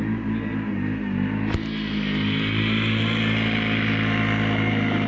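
BRP Renegade 800 quad's V-twin engine revving as the ATV is driven in circles on snow, growing louder from about one and a half seconds in. A single sharp click about one and a half seconds in.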